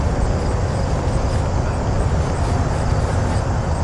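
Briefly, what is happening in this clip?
Steady low wind noise buffeting the microphone, with insects chirping faintly in the background.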